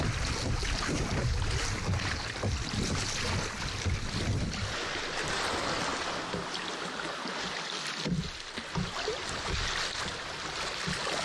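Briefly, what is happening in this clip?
Shallow river riffle rushing and splashing around a kayak's bow, with wind gusts buffeting the microphone in uneven low rumbles.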